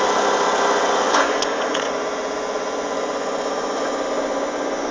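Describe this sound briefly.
40-ton hydraulic press's pump running steadily as the ram bears down on a safety boot.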